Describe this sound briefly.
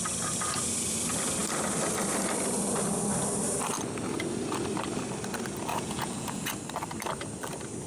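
Scattered sharp clicks and clacks of a model garbage truck and its toy cans being worked by hand on concrete.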